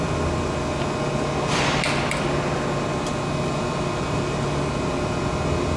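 Steady electric hum with faint steady whining tones from the Aronson HS45VF welding positioner's drive motor running under its variable-frequency drive. Two sharp clicks come about two seconds in.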